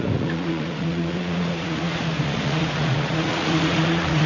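Jeep Wrangler engine running steadily as it drives through a shallow creek ford, its tyres splashing through the water; the splashing grows louder in the second half as the Jeep comes close.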